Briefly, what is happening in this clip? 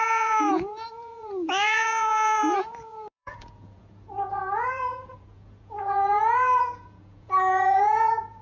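Domestic cats meowing.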